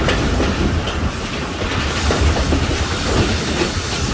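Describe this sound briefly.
Passenger train running, heard from on board: a steady low rumble of the carriage with the wheels clattering over the rail joints.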